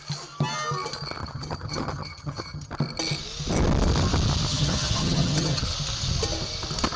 Paddonhurst, Bulawayo, Zimbabwe - Coughing at work
Coughing at work due to poor health service delivery. Sound art by Kudzai Chikomo and Owen Maseko recorded at Ko-Maseko Art & Ceramics Studios.
January 2014